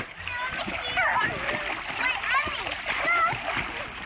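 Water splashing and churning as children thrash about in an inflatable pool, with children's voices calling out briefly again and again over the splashing.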